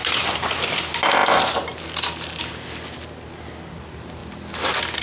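Tape measure being handled: light clicks and a short metallic rattle about a second in as its steel blade is drawn out and hooked over the end of a wooden board, then a few faint clicks.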